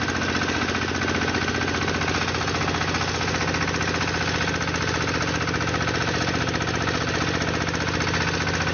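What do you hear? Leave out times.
Mini rice milling machine running steadily under load with its drive engine while milling paddy, milled rice pouring from the outlet chute.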